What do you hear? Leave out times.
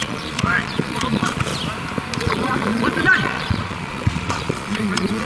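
Football players shouting across a grass pitch, over scattered thuds of ball kicks and running feet.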